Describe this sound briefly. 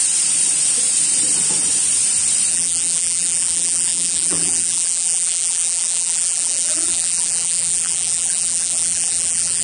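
Steady high-pitched hiss that does not change, with a few faint, brief soft sounds under it.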